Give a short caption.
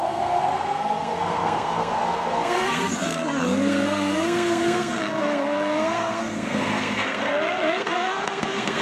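Drift cars' engines revving hard, the pitch rising and falling continuously as the throttle is worked, with tyres squealing and skidding through long slides.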